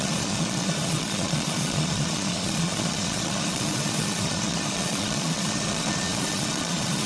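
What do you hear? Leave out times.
Electric food processor blending a thick dough of peanut butter, flour, cornmeal and suet.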